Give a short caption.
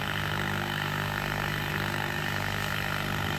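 Super Duty electric vacuum pump running steadily while pulling vacuum on the gauge.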